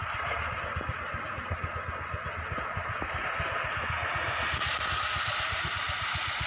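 Tractor engine running steadily some way off, with a low, even firing rhythm.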